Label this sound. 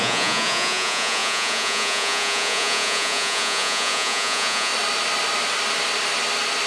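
table saw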